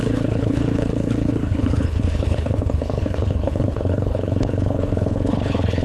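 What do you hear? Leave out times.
Motorcycle engine running while riding, with a steady engine note.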